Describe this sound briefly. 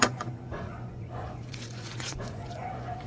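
Small scissors snipping a dog's fur around a wound.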